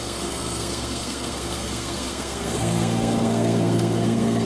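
Iseki TM3265 compact tractor's diesel engine running at raised revs, driving a Wessex CRX150 rear-mounted rotary mower through the PTO at 540 RPM with the blades spinning while parked. A steady engine hum that gets louder a little under three seconds in.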